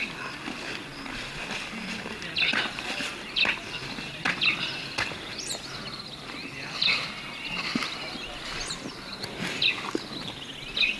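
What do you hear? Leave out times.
Machete chopping maize stalks and leaves laid on the ground.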